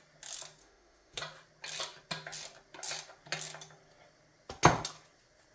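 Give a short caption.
Short metallic clinks and rattles of loosened bolts being turned out by hand and handled on a cast transmission case, about seven separate sounds.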